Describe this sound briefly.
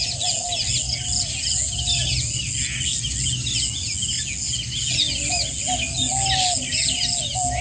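Morning bird chorus of many fast high chirps over a steady high-pitched drone.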